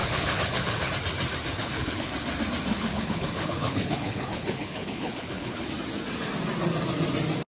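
Train locomotive engine running steadily with a loud rumble and hiss, cut off suddenly near the end.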